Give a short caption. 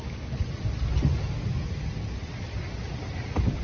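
Bare feet landing single-leg hops on a rubber training mat laid over wooden dock planks.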